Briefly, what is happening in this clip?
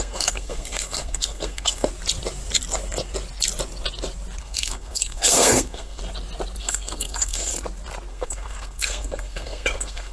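Close-up eating sounds.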